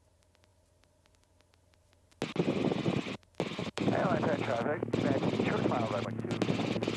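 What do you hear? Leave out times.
Helicopter intercom and radio audio.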